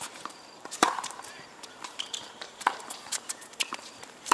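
Tennis ball being struck by racket strings and bouncing on a hard court: three sharp pops a second or two apart, the loudest near the end as the serve is hit, with lighter shoe scuffs and clicks between.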